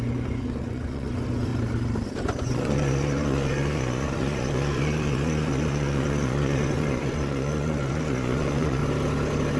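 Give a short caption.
ATV (four-wheeler) engine running steadily while riding, its pitch dropping and climbing back a few times as the throttle is eased and opened.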